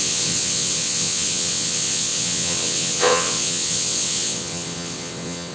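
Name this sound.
hiss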